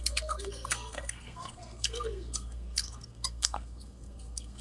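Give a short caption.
Several people chewing chicken and greens close to the microphone, with frequent irregular wet clicks and lip smacks.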